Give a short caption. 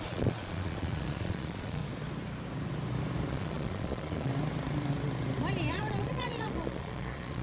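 Steady drone of a vehicle engine and road noise heard while riding along a street.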